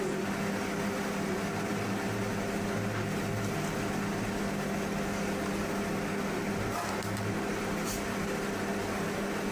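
Steady electrical hum of a running room appliance such as a fan or air conditioner, with a few light clicks about six and a half and seven and a half seconds in.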